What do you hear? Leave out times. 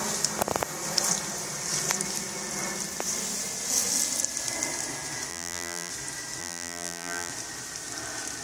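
Steady rain pattering on leaves and moss, a flickering hiss with scattered drop ticks.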